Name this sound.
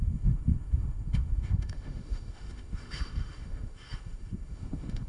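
wind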